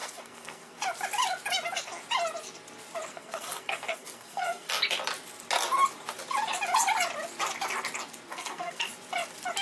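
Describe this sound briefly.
Crinkling and rustling of plastic wrap and packaging as ornaments are handled and unwrapped, a string of irregular crackles with small squeaks.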